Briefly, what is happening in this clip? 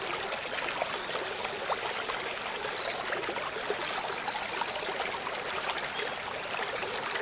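Mountain stream rushing steadily over rocks in small cascades.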